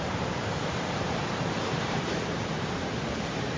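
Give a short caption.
Breaking ocean surf.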